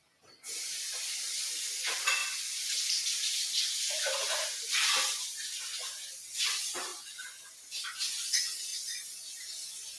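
Kitchen noise from across the room: a steady hiss that starts suddenly about a second in, with scattered clinks and knocks through it.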